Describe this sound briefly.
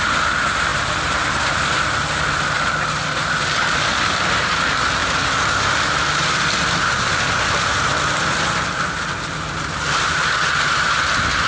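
FAE forestry mulcher driven by a Fendt 936 tractor, its rotor running with a steady high whine as it shreds brush and shrubs, over the rumble of the tractor's six-cylinder diesel.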